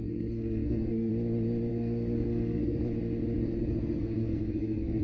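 BMW S1000RR's inline-four engine running at steady, nearly unchanging revs while the motorcycle cruises, with road and air noise.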